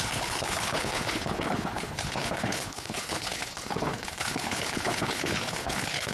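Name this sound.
paintball marker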